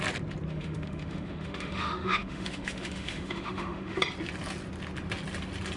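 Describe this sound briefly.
Plastic bag of sliced bread rustling and crinkling as it is opened and handled.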